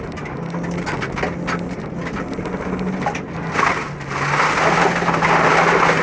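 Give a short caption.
Heard from inside the cabin, a Subaru STI rallycross car's engine runs hard, its pitch stepping up and down with throttle and gear changes.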